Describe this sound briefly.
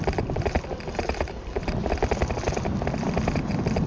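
Bicycle being ridden over city pavement: a steady clatter of small rattles and clicks from the bike and its camera mount, with some wind on the microphone.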